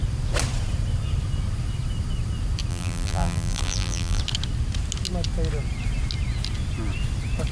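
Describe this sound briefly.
An 8-iron striking a golf ball.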